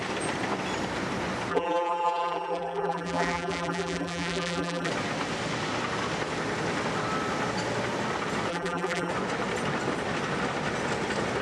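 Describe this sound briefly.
Diesel freight train rumbling as it approaches, with two blasts on the GE B40-8 locomotive's air horn.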